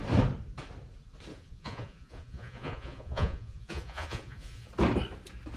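Several dull knocks and clunks of objects being handled and set down on a workbench, with a sharper click near the end.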